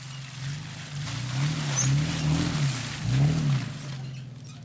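Off-road 4x4 truck's engine revving up and down about four times in quick succession, loudest in the middle, then easing off near the end.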